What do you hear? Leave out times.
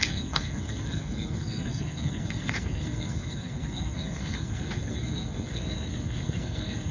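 Steady high-pitched insect chorus buzzing throughout, over a low background rumble, with a few scattered short clicks.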